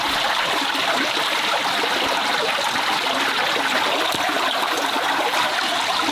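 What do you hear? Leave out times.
Steady rushing of running water, like a stream, unbroken throughout.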